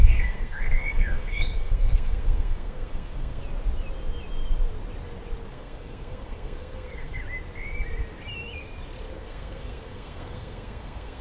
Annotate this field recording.
Walking though dry grass to listen to the birds and the stillness of a sunny June day, with a light breeze during Lockdown in Norfolk in the UK. Recording made by sound artist Ali Houiellebecq.